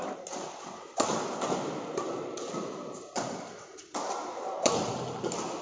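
Badminton rackets striking a shuttlecock in a doubles rally, several sharp hits about a second apart, each echoing through a large hall.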